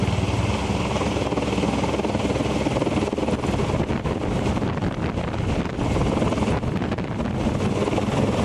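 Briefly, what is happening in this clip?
Helicopter hovering overhead with a pole slung on a long line, its rotor and engine running loud and steady with a fast rotor chop.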